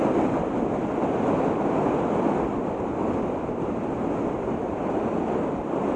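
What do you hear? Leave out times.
Steady rush of whitewater pouring over a low river dam and churning below it, with wind buffeting the microphone.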